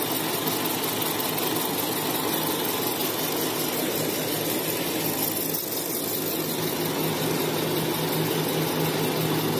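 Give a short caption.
XY-TQ-G semi-automatic maxi roll cutting and making machine running steadily: a continuous mechanical drone with a low hum underneath.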